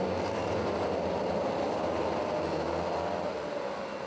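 A pack of racing karts' small engines running together as they pass at low speed, lining up for a rolling start; loudest about a second in, then fading as they move off.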